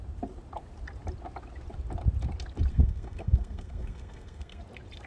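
Water splashing and dripping into a plastic basin as a mesh fish trap is shaken out over it and loaches drop into the water, with irregular rustles and clicks from the netting. There are a few louder splashes or knocks about one and a half to three seconds in.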